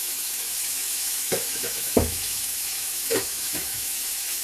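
Food sizzling steadily as it fries in a pan, with four short sharp knocks, the loudest about two seconds in.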